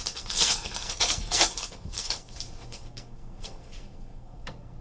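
Plastic trading-card pack wrapper crinkling and tearing as it is ripped open, followed by a few light clicks and rustles as the cards are handled.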